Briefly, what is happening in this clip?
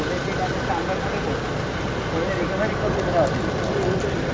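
Indistinct voices of several people talking at once, over a steady low rumble of outdoor background noise.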